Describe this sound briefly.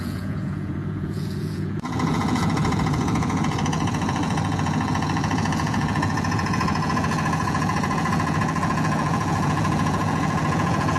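Combine harvester running as it cuts paddy: a steady engine drone with the hum of its cutting and threshing machinery.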